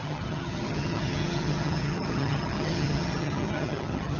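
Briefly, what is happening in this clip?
Busy city street ambience: steady traffic noise and the chatter of passing pedestrians.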